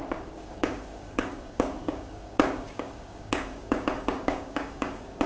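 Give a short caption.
Handwriting on a writing surface.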